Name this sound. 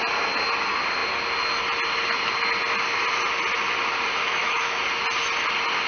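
vacuum cleaner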